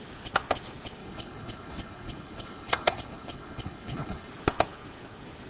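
Computer mouse clicking: three quick pairs of sharp clicks, spaced a second or two apart, over faint hiss.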